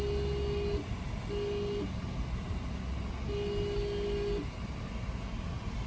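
A vehicle horn honks three times: a blast of about a second, a short one, then another of about a second. Under it is the steady low rumble of road and engine noise inside a moving car's cabin.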